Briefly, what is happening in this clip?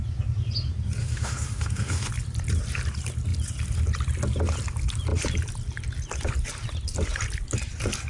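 Hands squishing and kneading raw chicken wings in a wet soy-and-chili-sauce marinade in a metal bowl: irregular sticky squelches and slaps.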